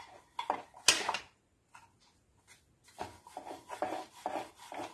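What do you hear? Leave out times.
Wooden rolling pin rolled back and forth over dough on a wooden board.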